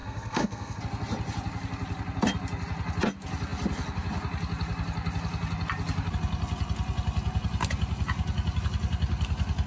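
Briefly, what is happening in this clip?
A small engine running steadily with a low rumble, with about fifteen sharp knocks or clacks scattered irregularly over it.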